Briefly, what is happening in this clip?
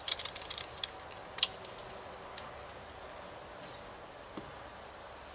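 Hand screwdriver driving small screws through a circuit board into a plastic control-panel housing.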